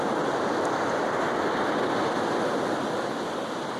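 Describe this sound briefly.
Pacific Ocean surf breaking and washing up the beach.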